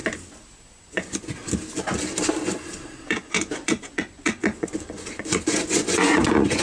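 Chainsaw recoil starter being handled while its centre screw is tightened: irregular small plastic clicks and scraping, with a louder scrape near the end.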